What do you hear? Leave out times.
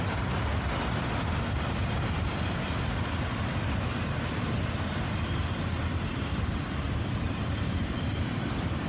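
Empty autorack freight cars rolling past on the rails: a steady rumble of steel wheels on track.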